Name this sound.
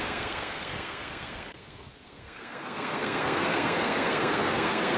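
surf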